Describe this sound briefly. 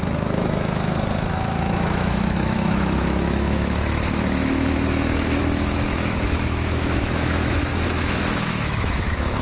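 Go-kart's small petrol engine running hard, heard from on board the kart, its pitch rising and falling again and again as the kart accelerates along the straights and slows into the corners.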